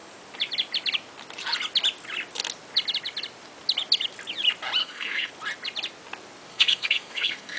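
Budgerigars chattering: quick runs of high chirps, clicks and warbles in bursts with short gaps.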